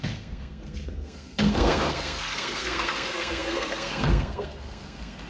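A toilet flushing: a sudden rush of water that runs for about two and a half seconds and ends with a single thump.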